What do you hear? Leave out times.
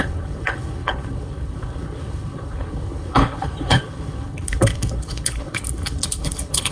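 Light clicks and knocks of a spoon against a saucepan and a ceramic ramekin as thick cooked fruit is scraped out.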